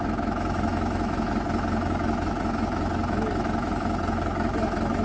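Swaraj 843 tractor's diesel engine running steadily.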